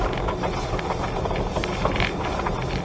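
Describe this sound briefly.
Bicycle riding along a rutted dirt road: a steady rumble and rattle from the ride, with wind on the microphone.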